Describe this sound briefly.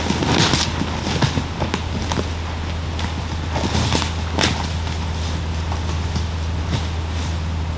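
Footsteps crunching through dry leaf litter and twigs on the forest floor, irregular and thinning out as the walker moves away.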